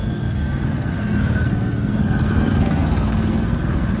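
A small engine running close by, over street traffic, growing louder from about a second in.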